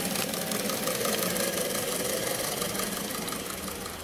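Ride-on live-steam model of an Alishan Shay geared steam locomotive running, with a fast, steady mechanical beat from its engine and gearing, fading a little toward the end as it moves away.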